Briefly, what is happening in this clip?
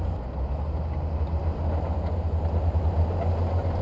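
Heavy diesel earthmoving machinery running steadily under work.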